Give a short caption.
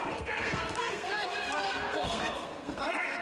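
Arena crowd noise with faint shouting voices, and a few dull thuds of gloved punches landing.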